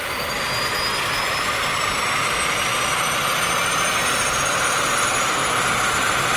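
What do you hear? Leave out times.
Single-engine turboprop engine of a turbine-converted Lancair Legacy being started: a high turbine whine rises in pitch as the engine spools up and the propeller starts turning.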